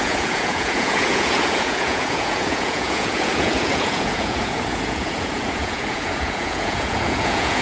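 Small Black Sea waves breaking and washing up a sandy shore in a steady rush of surf, with wind rumbling on the microphone.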